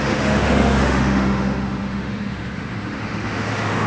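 Road traffic noise: a vehicle's engine hum with a rush of tyre noise, swelling about a second in and then easing to a steady background.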